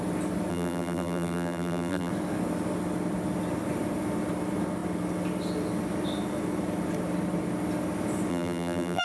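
CP 5600 electric locomotive standing at the platform with a steady low hum from its equipment. Near the end the sound breaks off for a moment, then a short single-pitched tone sounds for about a second and a half.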